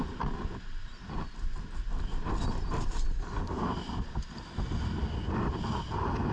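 Wind buffeting the microphone: a gusting, rumbling noise, with a couple of sharp clicks about half a second and three seconds in.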